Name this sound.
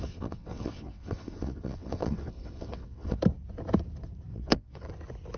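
plastic trim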